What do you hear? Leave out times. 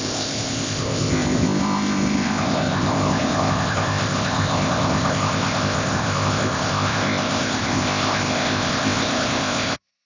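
Diesel engine of a high-pressure hot-water and steam cleaner running steadily, with the continuous hiss of steam jetting from the spray lance.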